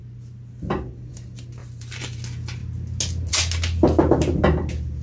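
Duct tape being handled, pulled off the roll and torn: scattered crinkles, then a run of crackling rips from about three seconds in, over a low steady hum.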